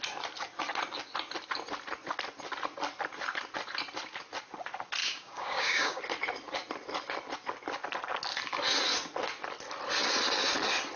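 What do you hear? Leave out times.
Close-miked eating of Jjajjaroni instant black bean noodles.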